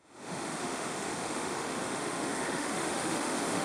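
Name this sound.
river rapids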